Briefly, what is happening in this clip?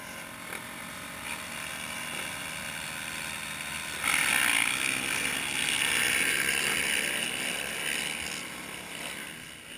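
A row of motocross bikes, the rider's Kawasaki KX 250 among them, idling at the starting line with many short, sharp throttle blips.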